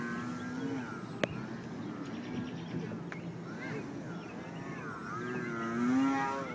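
Small RC airplane's motor and propeller whining, the pitch rising and falling as the throttle changes and the plane flies past, with a single sharp click a little over a second in.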